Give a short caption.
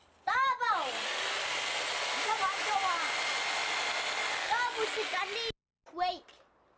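Electric jigsaw running steadily, its blade sawing into a large raw pumpkin.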